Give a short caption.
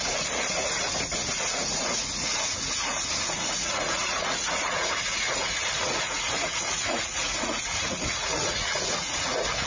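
High-pressure washer wand spraying a jet of water onto a truck's cab and bumper: a loud, steady hiss of spray with water spattering off the metal.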